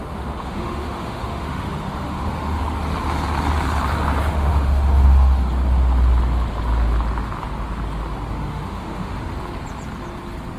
Leuschnerdamm - street sounds, radio
sounds from the nearby garden, people listening sports radio in front of house
Berlin, Germany, 22 August